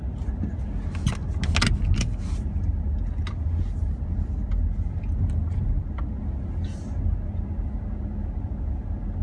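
Car cabin noise while driving: a steady low road and engine rumble, with a short cluster of sharp clicks or rattles about one and a half seconds in.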